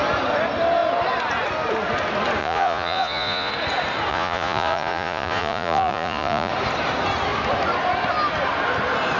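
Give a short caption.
Basketball being dribbled on a hardwood gym floor during a youth game, under a steady hubbub of spectators' and players' voices and calls.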